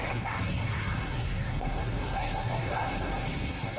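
Boys' voices calling out during a kabaddi raid, loudest in the first half-second and again around the middle, over a steady low background rumble.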